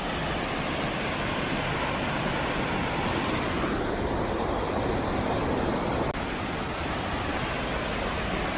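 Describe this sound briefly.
Steady rush of a wide waterfall's falling water.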